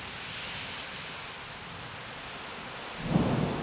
Soundscapes > Nature
Thunderstorm, pt.2
Early in the morning, we are surprised by a very strong thunderstorm that develops and expresses itself violently above our heads with lightning, thunder, strong gusts of wind and pouring rain. The recording took place from the balcony of our room, on the first floor of a small building overlooking Piazza Luigi Salvatore D'Austria, in the town of Lipari on the island of the same name. Now the thunder is much louder and more powerful. The rain has started and is roaring violently on the balcony, on the pavement of the small square it overlooks and on the surrounding houses. The birds have stopped singing, or at least, they sing much less than they did just now. A strong wind can be heard. The chatter of a child and the meow of a lone cat caught in the bad weather. Recorded date: 20/06/2025 at 05:03 with: Zoom H1n with windscreen. Processing: no processing